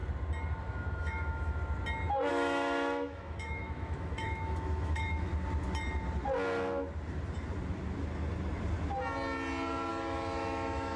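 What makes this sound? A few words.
train horn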